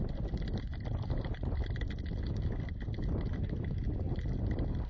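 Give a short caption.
Wind buffeting the microphone.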